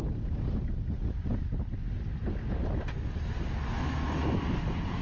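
Wind buffeting the microphone over the engines of off-road 4x4s during a sand recovery: a Toyota Land Cruiser tows a stuck Land Cruiser Prado on a strap, and the engine note rises about three and a half seconds in as the strap pulls taut.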